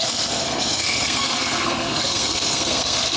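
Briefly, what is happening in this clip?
Homemade circular saw bench ripping a mahogany log lengthwise, the blade cutting steadily through the wood over the machine's running engine.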